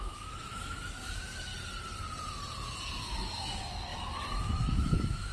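Emergency vehicle siren wailing, its pitch rising, falling slowly and rising again. About two-thirds of the way in, a louder low rumble joins it.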